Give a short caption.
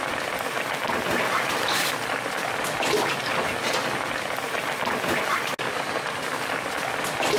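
Large aluminium pot of sujebi soup at a rolling boil on a gas stove: a steady bubbling with many small irregular pops.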